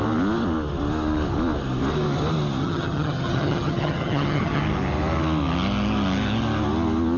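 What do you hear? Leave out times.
KTM 250 motocross bike's engine heard onboard, revving hard, its pitch climbing and dropping again and again as the rider accelerates, shifts and backs off.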